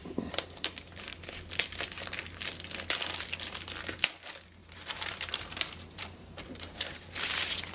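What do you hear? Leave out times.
Clear plastic packaging bag crinkling and rustling in irregular bursts as a laptop is handled and slid out of it.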